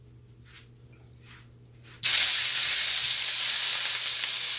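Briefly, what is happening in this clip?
Raw chicken pieces going into hot oil in a wok.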